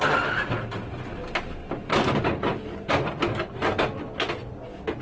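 Plastic cover panel of a Canon iR2520-series copier being worked loose and lifted off: a run of irregular plastic knocks and clatters.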